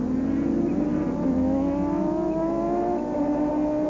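Racing saloon car engine at full throttle on the circuit, its note climbing steadily as the car accelerates through a gear past the trackside camera.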